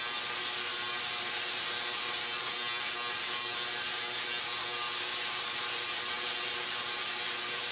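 SIDAC-driven Tesla coil running, a loud steady buzzing hiss that cuts off suddenly about seven and a half seconds in.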